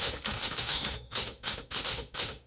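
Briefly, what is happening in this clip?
A 1969 Smith Corona Classic 12 manual typewriter being typed on with rapid keystrokes.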